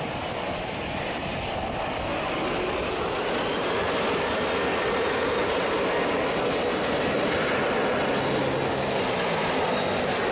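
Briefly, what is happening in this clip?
Jet engine roar of a Boeing 737-900ER's twin CFM56 turbofans on the runway.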